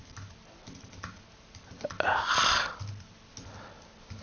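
Sparse, quiet keystrokes on a computer keyboard, with a brief louder rush of noise a little over two seconds in.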